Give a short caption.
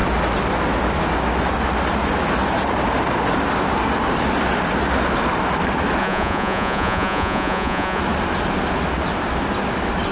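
Steady traffic hum.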